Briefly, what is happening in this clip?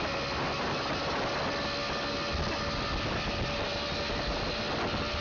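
Small motor of an open three-wheeled coco-taxi running at speed, a loud steady drone mixed with wind rushing over the microphone.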